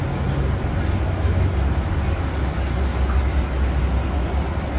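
A steady low rumble, even in level, with no distinct taps or knocks on top.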